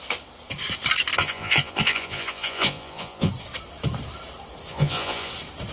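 Handling noise: a scatter of light clicks and a few soft low thumps as the phone is moved about by hand.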